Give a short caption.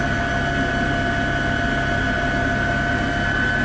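Steady helicopter turbine and rotor noise heard from aboard the helicopter, a constant high whine over a rumble.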